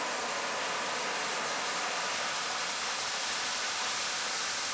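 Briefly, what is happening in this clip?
Home-built turbojet made from a Garrett automotive turbocharger starting up hot.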